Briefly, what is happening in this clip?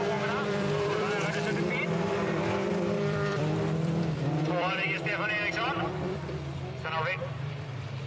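Engines of several folkrace cars, old saloons, running hard together as the pack circles a dirt track, their pitches rising and falling over one another with throttle and gear changes.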